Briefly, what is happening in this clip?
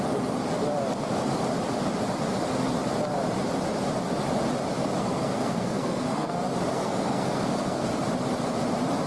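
Steady heavy rain falling on wet paving stones: a loud, even hiss with no letup.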